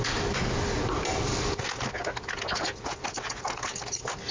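Hands handling a plastic Chevrolet Trailblazer instrument cluster, making a few sharp clicks, then a quick run of small irregular clicks and taps from about two seconds in.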